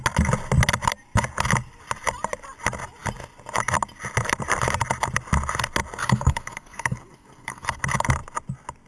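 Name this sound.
camera handling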